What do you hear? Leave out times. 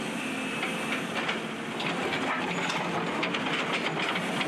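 Hydraulic excavator's diesel engine running steadily while its bucket digs into the cobbled road, with stones and soil clattering and scraping throughout.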